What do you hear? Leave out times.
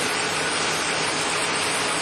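Rope-making machine running: a steady, even mechanical noise with a constant low hum that does not change.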